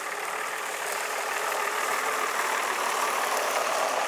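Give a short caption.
Diesel engine of a vintage coach running with a clattery note as it moves slowly past.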